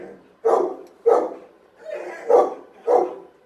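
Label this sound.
dog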